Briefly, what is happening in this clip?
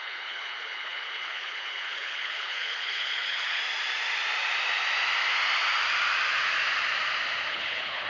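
Saab AJS-37 Viggen's single afterburning turbofan running up for take-off.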